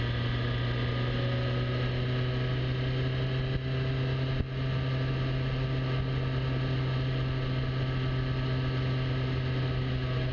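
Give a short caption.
Motorcycle engine running at road speed, recorded from a camera mounted on the bike, with wind noise. The engine note rises and falls slowly.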